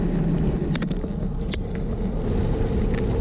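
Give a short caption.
Wind rushing over a GoPro's microphone on a road bike ridden at about 25–29 km/h.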